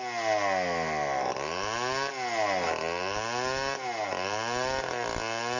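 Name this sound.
chainsaw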